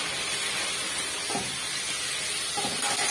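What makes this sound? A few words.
clam shells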